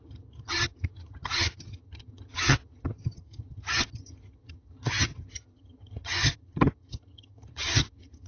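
Hand screwdriver driving screws into a cordless drill's plastic housing: a short scraping squeak with each twist, about once a second.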